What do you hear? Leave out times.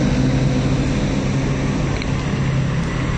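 Steady low rumble of road traffic.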